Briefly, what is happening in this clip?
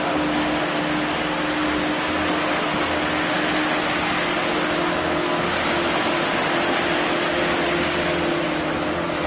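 Surf washing onto the beach with a motorboat engine droning steadily.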